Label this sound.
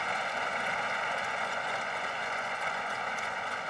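applause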